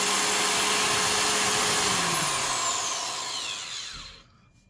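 Ryobi TC401 tile saw's 12-amp universal motor running free at full speed with a high whine, no tile being cut. About two seconds in it is switched off and spins down, its pitch falling until it stops.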